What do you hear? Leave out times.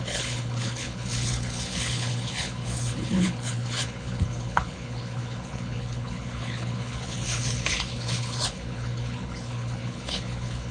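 Paper towel being pressed and rubbed over wet raw pork ribs to pat them dry: soft, intermittent rustling and damp squishing, over a steady low hum.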